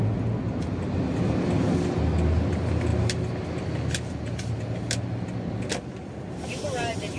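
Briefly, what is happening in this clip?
Car engine and road noise heard from inside a moving car, a steady low rumble.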